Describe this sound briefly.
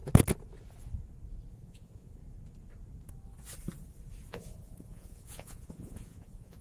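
Drum brake's star-wheel adjuster turned notch by notch with a flat screwdriver through the backing plate, tightening the brake shoes out toward the drum.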